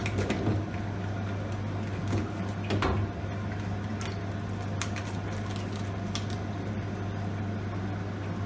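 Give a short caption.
Knife cutting through a lobster's shell on a plastic cutting board.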